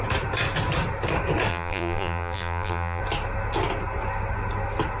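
Needle-nose pliers clicking and tapping against twisted copper wire on a wooden board: a string of small, irregular clicks for about the first four seconds, with a faint low hum underneath.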